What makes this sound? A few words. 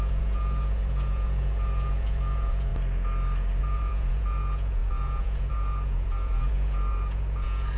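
wheel loader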